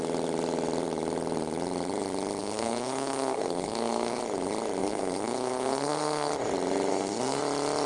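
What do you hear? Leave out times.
Cison inline four-cylinder four-stroke water-cooled model gasoline engine idling steadily.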